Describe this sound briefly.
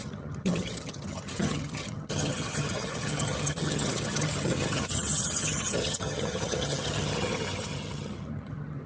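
Kitchen tap water running into a stainless-steel sink over bagged frozen fish, with a few sharp knocks against the sink.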